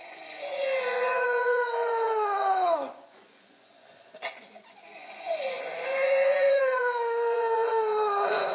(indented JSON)
{
  "title": "Unearthly Sounds from a Workplace, Houston, Texas - Distressed!",
  "date": "2012-11-29 08:04:00",
  "description": "My wife recorded this on an Iphone 4s while working at her vet clinic. The sounds are that of an English Bulldog immediately after waking from a surgery performed to at least partially relieve a condition common to these dogs that constricts their airways. He was scared, on morphine and just had a breathing tube removed from his throat. The surgery was a success, although he will likely sound freakishly awful at all times for his entire life, as most bulldogs do.",
  "latitude": "29.72",
  "longitude": "-95.49",
  "altitude": "22",
  "timezone": "America/Chicago"
}